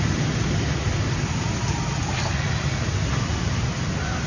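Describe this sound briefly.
Steady outdoor background noise: a fluctuating low rumble under an even hiss.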